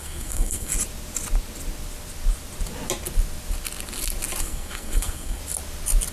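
A thin paper quilling strip being handled and shaped by fingers against a paper template: faint scattered rustles and small crisp ticks, over a low steady hum.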